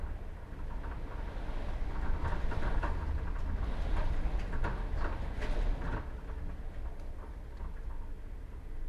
Taranto, Italy - Xmas Storm
Storm during St. Stephan's day. Recorded from inside my flat. Church bells playing really far.
Roland R26
XY+OMNI+Contact Mic (on the window)
26 December 2013, 17:30